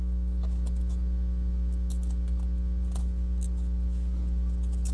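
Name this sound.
ribbon connector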